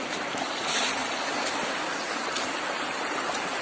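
Shallow stream running over stones: a steady rushing, splashing noise, with a couple of faint clicks.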